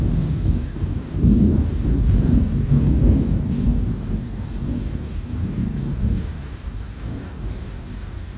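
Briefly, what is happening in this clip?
Heavy rain falling steadily.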